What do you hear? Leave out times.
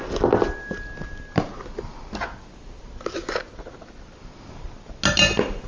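Scattered light clicks and taps of a measuring spoon and a plastic container lid as baking soda is scooped out.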